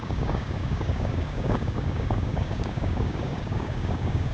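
Strong wind buffeting the microphone over the rush of choppy water along a sailing yacht's hull while it is under way.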